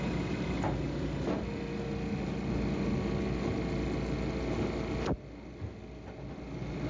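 Paper cutter's electric main drive motor running, turning the flywheel through its belt: a steady machine hum with two light clicks early on. About five seconds in the level drops suddenly, then the hum builds back up.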